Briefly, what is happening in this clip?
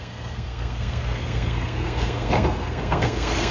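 2016 Hyundai Sonata's engine idling steadily.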